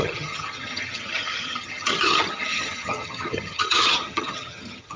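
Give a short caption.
Metal spatula clanking and scraping against a metal wok while stirring pieces of fish in liquid.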